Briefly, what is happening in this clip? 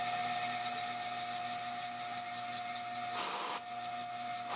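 High-speed CNC milling spindle running steadily while a sharp, freshly reground cutter engraves the glass of a beer bottle: a high-pitched whine over a steady lower tone.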